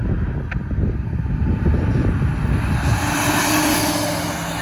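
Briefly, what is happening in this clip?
Wind buffeting the microphone.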